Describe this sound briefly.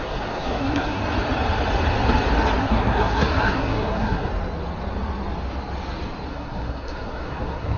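Tram's electric traction motors whining as it pulls away.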